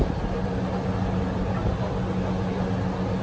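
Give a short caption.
A steady low hum over constant background noise.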